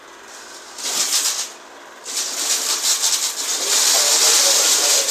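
Prembot P3 robot vacuum running its suction and brushes over red beans on a desktop, the hard beans rattling as they are swept and sucked up. The sound starts abruptly, grows louder about a second in, dips briefly, then runs loud and steady.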